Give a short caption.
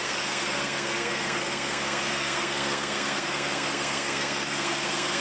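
Riverboat engine running at a steady pitch under a rush of wind and water noise.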